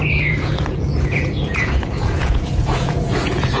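A few short, faint bird chirps, most of them in the first two seconds, over a quiet background with a low steady hum.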